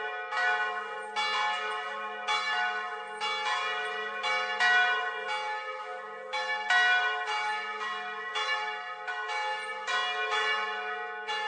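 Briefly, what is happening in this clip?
Two swinging bronze church bells, one of them cast in 1772, rung together on their original clappers.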